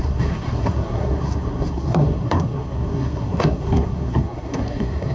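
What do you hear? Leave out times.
SUV engine idling steadily, with a few sharp knocks and clicks.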